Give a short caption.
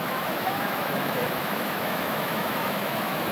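Steady rush of water pouring over a small waterfall.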